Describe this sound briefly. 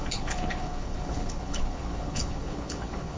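Scattered light clicks and taps of the differential case's front half being handled and fitted over the diff gears of an RC truggy.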